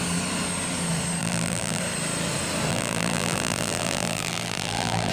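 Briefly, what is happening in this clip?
Modified pulling tractor's diesel engine running flat out under full load as it drags the weight sled, black smoke pouring from its stacks, with a steady high whine over the engine.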